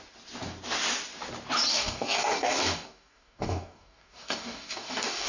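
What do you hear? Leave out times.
A cardboard shipping box being torn open and handled by hand.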